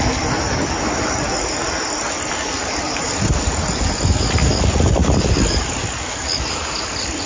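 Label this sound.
insects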